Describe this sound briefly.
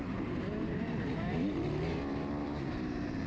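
Motocross dirt bike engine heard on board while racing, revving up and dropping back over and over as the rider opens and closes the throttle.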